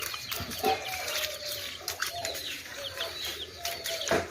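Chickens clucking with small birds chirping over them, and scattered faint clicks; a single louder knock about four seconds in.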